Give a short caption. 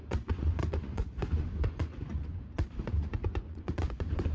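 Aerial firework shells bursting in quick succession.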